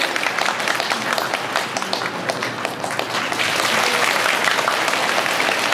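Audience applauding after a figure skating performance: steady dense clapping that swells a little about four seconds in.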